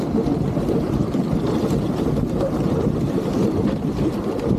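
Steady rushing noise of a husky-drawn sled gliding over packed snow, the runners' scrape mixed with wind on the microphone.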